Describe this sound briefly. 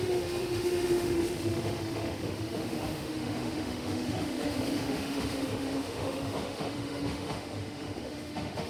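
Meitetsu 1200 series Panorama Super electric train pulling into a station: wheels clacking over rail joints, with a low whine that falls slowly in pitch as the train brakes.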